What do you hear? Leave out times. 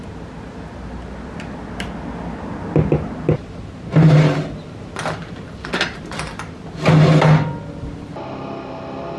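Kitchen handling sounds of a glass and a carton: clinks and knocks of a glass with ice, almond milk poured from a carton over ice cubes, and the nearly empty carton shaken out with a few heavier knocks.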